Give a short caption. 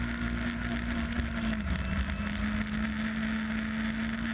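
Yamaha Apex snowmobile's four-stroke four-cylinder engine running at steady cruising revs on the trail.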